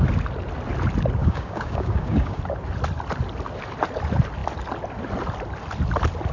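Feet wading through shallow floodwater, sloshing and splashing irregularly with each step, with wind rumbling on the microphone.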